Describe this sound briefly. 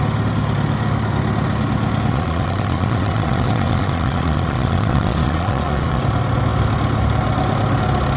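John Deere 6330 tractor's diesel engine running at low revs.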